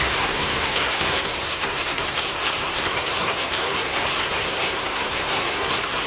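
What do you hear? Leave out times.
Steady rain falling: an even, dense hiss of many drops.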